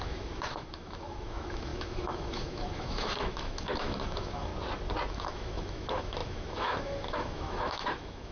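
STAHLS heat transfer vinyl being weeded by hand: irregular crackles, ticks and scrapes as a hook tool picks at the cut vinyl and the excess is peeled off its plastic carrier sheet. A sharp click comes about half a second in, and the busiest crackling is around three and a half seconds in.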